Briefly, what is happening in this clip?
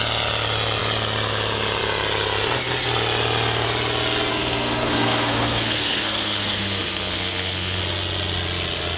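Ford TW-15 tractor's six-cylinder turbo diesel running flat out under heavy load while pulling a sled.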